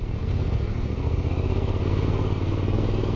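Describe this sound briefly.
Motorcycle engine running under way, its note dropping and climbing again a few times as the revs change.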